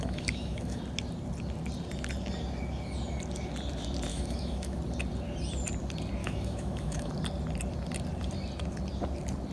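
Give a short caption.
A cat chewing and eating meat chunks from a metal bowl, with many small irregular clicks and smacks and a few sharper clicks.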